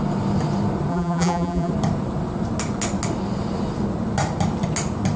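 A spoon clinking lightly against a ceramic mug, about ten short irregular taps starting about one and a half seconds in, some with a brief ring: stirring a cup of instant egg soup.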